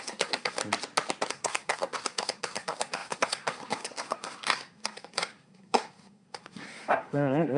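A tarot deck being shuffled by hand: a fast, continuous run of card flicks for about four and a half seconds. Then a few separate card snaps as cards are drawn and dealt face down onto the table.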